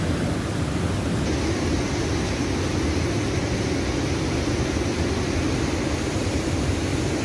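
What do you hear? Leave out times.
Fast mountain river rushing over rapids: a steady, loud roar of water.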